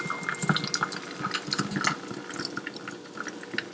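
A thick protein shake pouring from a glass blender jar into a plastic bottle, heard as faint, irregular little splashes and drips.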